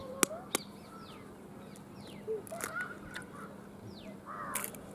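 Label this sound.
egg cracking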